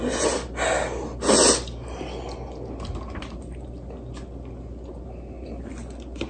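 A person takes two sharp, hissing breaths about a second apart, the second one louder, against a mouth burning from spicy noodles. A few more short breaths come near the end.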